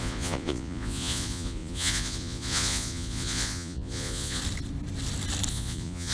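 Footsteps crunching and rustling through dry soybean stubble and harvest residue: an irregular run of crackly steps.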